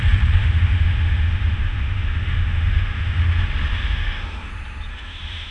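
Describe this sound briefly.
Airflow buffeting the microphone of a camera on a paraglider during wingovers.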